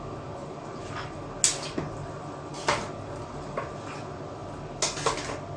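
Metal kitchen tongs clicking and clanking against a cooking pot while tossing vegetables and noodles, a few sharp irregular knocks from about one and a half seconds in, over a steady low hum.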